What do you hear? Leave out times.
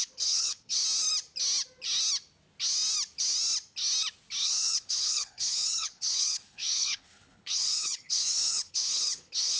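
Young long-tailed shrike (cendet) giving its begging 'loloan' call.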